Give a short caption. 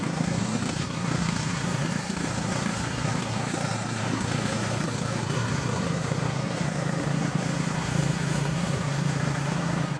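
Riding lawn mower engines running steadily as the mowers race over a dirt track, a continuous engine drone that holds loud throughout.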